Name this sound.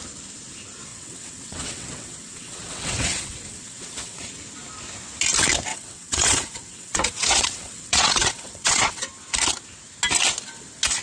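impacts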